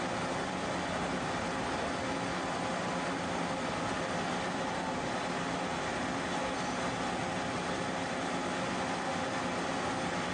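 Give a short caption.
Mazak 18MS Mark II CNC turning and milling center running a machining cycle: a steady mechanical hiss with a whine of a few held tones.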